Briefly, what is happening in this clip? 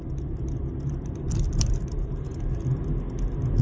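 Steady road and engine rumble heard from inside a moving car, with scattered short rattles and knocks.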